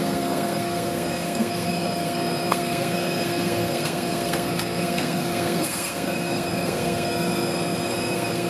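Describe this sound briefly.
Bourg BB3002 perfect binding line with CMT330 trimmer running in automatic mode: a steady drone of motors and blowers with constant hum tones.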